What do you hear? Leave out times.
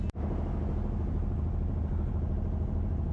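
Abra water taxi's inboard diesel engine running steadily underway, a low, even drone.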